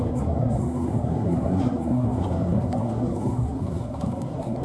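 Steady low rumble of a vehicle travelling on a highway: road and engine noise, with no change in level.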